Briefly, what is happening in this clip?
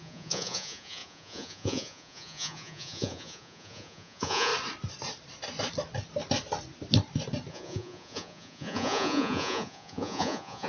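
Black lining fabric being folded, smoothed and pinned by hand: several short spells of rustling and rubbing, with small taps and clicks.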